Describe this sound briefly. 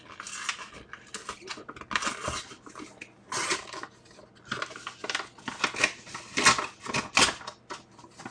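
A paper envelope being torn open and unfolded by hand.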